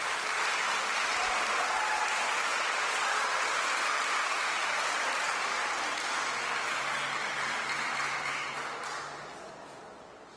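Audience applauding in a hall; the applause starts at once, holds steady, and dies away about nine seconds in.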